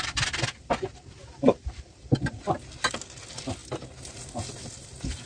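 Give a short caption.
Paratha cooking on a hot tawa griddle.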